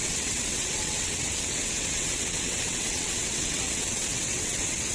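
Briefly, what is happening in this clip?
Large waterfall in heavy flow: a steady rush of falling water, with a strong hiss of spray over a low rumble.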